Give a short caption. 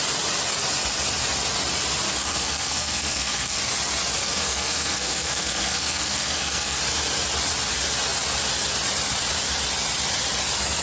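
A pressure washer at work. First its motor runs steadily under the spray of a wide multi-nozzle spray bar.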